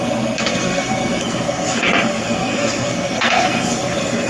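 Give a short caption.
A long-handled metal ladle stirring a thick, granular mixture in a large iron kadhai, knocking and scraping against the pan.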